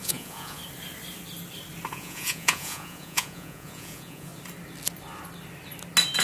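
Scattered light clinks and taps of metal utensils on stainless steel, a spatula on the tawa and a fork on a steel plate, with a small cluster of louder clinks about five and a half seconds in. A steady low hum runs underneath.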